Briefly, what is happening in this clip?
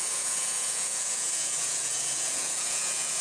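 Wood-Mizer LT40 portable band sawmill idling steadily.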